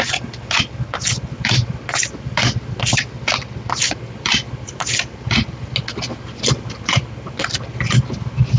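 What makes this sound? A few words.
trading cards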